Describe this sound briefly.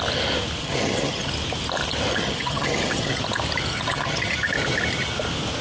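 Liquid alcohol fuel trickling in a thin stream from a squeeze bottle into the cup of an alcohol stove burner, faint, with small scattered ticks and drips.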